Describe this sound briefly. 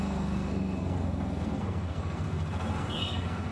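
Engine of a moving road vehicle running steadily, a low drone.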